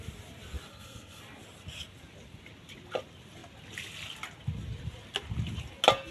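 Several puppies eating food off the ground: wet chewing and lip-smacking with scattered short clicks, busier in the second half.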